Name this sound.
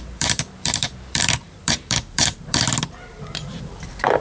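metal tapping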